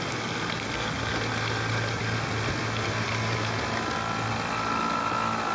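HO scale model diesel locomotives running past on their track: a steady electric-motor hum with light wheel ticks, and a higher thin whine that grows louder near the end.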